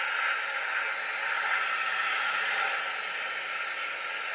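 230-volt vacuum cleaner running on its blow function, a steady rush of air and motor noise as it pumps air into the pontoon of an inflatable dinghy.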